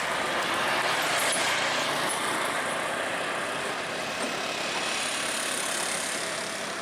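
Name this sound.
vehicle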